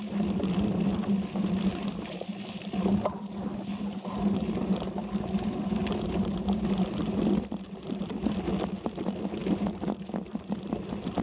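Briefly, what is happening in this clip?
Specialized Diverge gravel bike ridden over a rough, wet dirt trail. A steady droning hum and wind noise run under frequent rattles and knocks from the bumpy ground.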